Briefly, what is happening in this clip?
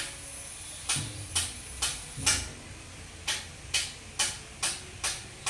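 A machine running steadily.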